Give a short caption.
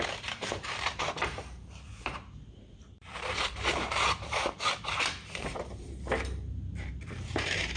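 Scissors cutting through a printed paper pattern sheet: long runs of quick snips broken by a few brief pauses.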